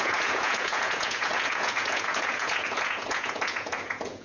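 A small audience applauding, the clapping dying away about four seconds in.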